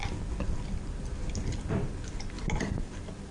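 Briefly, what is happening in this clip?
Labrador puppy chewing a dental chew stick.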